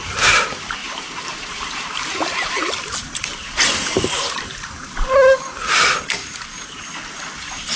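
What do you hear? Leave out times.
Kayak paddling: a paddle blade swishing through the water, with water sloshing against the hull and a few light knocks.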